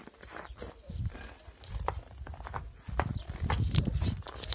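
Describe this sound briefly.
Bare feet stepping and crunching in snow, irregular short crunches.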